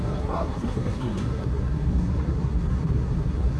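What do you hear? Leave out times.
Steady low rumble of a passenger train running, heard from inside the carriage, with faint passengers' voices.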